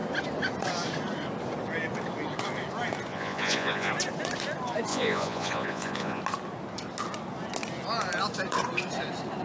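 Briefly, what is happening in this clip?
Pickleball paddles hitting hard plastic balls: sharp pops at irregular intervals from the rallies, over a background of voices.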